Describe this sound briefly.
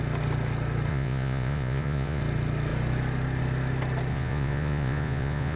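Off-road vehicle's engine running steadily as it drives along a dirt trail.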